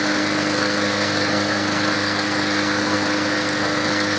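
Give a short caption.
Briggs & Stratton single-cylinder engine of a brand-new Poulan Pro PR450N20S push mower running steadily on its first start.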